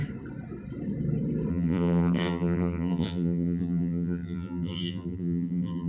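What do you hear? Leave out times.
Close-miked eating sounds: chewing with wet mouth noises, and a metal fork clicking and scraping against a ceramic plate of raw shrimp. Several sharp clicks are scattered through it, over a low steady hum.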